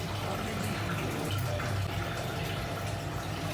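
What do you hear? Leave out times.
Soft wet plops and small scrapes as creamy food is spooned into a glass mixing bowl, over a steady low hum.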